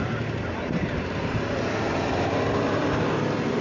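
Steady engine noise of an idling vehicle, without change.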